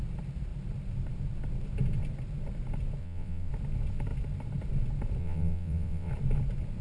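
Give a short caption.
Toyota Land Cruiser 80 Series on an off-road trail: a steady low engine and drivetrain rumble, with a few faint knocks and rattles over it.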